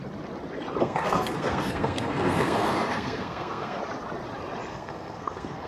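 Small waves lapping and washing over shoreline rocks, with a few light splashes and a louder wash swelling up about two seconds in; wind buffets the microphone.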